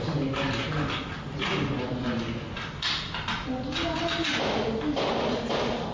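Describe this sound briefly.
Small plastic servo parts being handled and fitted together on a workbench.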